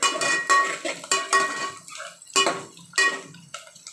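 Stainless steel pots and a lid knocking and clinking together as they are handled, about nine sharp metallic strikes that each ring briefly.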